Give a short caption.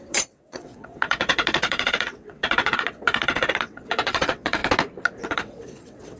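Steel chisel cutting into teak by hand.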